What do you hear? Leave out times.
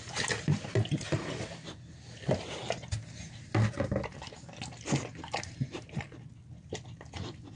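Dog eating and licking food out of a clear plastic tub with its head inside it.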